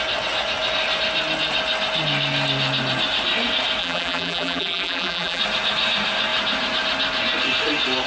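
Running sounds of On30 model steam locomotives on a layout: a steady hiss with a rapid flutter in it over a constant hum, with faint voices of people in the room behind.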